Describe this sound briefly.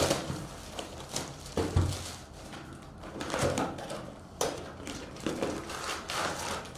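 Wrapped trading-card packs and a cardboard hobby box being handled: irregular crinkling and rustling with short, sharp crackles as packs are lifted out and stacked.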